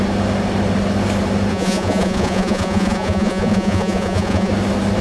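A steady low hum of room background noise, with no speech.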